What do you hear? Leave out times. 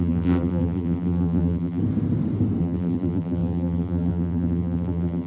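Several motorcycle engines idling with a steady low rumble, heard through a helmet camera.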